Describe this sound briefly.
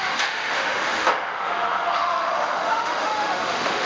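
Steady din of an indoor ice hockey game: voices calling out over a constant noisy rink background.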